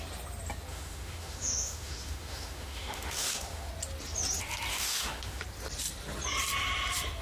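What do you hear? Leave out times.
Scattered sharp knocks and clicks.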